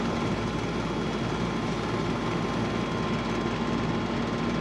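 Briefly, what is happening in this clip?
Air conditioner's outdoor condensing unit running steadily, the compressor and condenser fan making an even hum with a few constant tones. It is running low on refrigerant, with high superheat, while a small amount of refrigerant is being added.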